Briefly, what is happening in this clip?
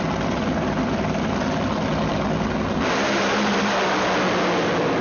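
Top Fuel Funny Car's supercharged, nitromethane-burning V8 idling with a loud, steady, lumpy note.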